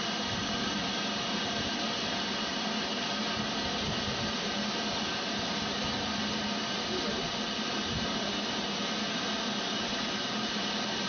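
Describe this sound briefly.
Steady hiss of escaping steam from a Black 5 steam locomotive standing in steam.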